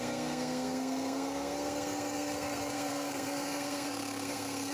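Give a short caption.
Turbocharged 4.6-litre two-valve V8 of a New Edge Mustang GT launching on a drag pass: revs rise sharply off the line and hold high.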